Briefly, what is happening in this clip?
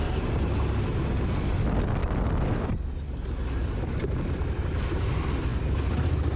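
Off-road motorcycle engines running along a dirt trail, recorded by on-bike or helmet cameras in short clips.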